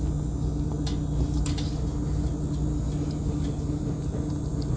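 Hand dredging chicken pieces in seasoned flour in a stainless steel bowl: soft rustling with a few light taps, over a steady background hum.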